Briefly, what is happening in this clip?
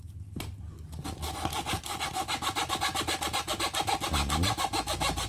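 Hand-held U-frame fret saw cutting through MDF board with rasping back-and-forth strokes. The strokes are uneven.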